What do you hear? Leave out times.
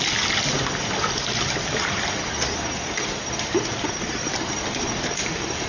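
Shallow river water trickling over rock.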